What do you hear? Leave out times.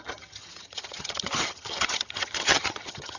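Foil-lined plastic instant-noodle packets crinkling and rustling in irregular bursts as they are handled and the dry noodle blocks are pulled out.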